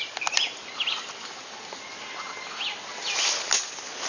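Footsteps through dry undergrowth: a few small twig cracks and a leafy rustle, then one loud sharp snap a little over three and a half seconds in. Faint bird chirps can be heard.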